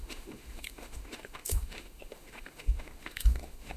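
Close-miked chewing and mouth sounds of people eating, with scattered crisp crunches and clicks and a few soft thumps, the loudest about halfway and near the end.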